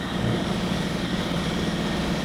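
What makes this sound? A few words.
milling machine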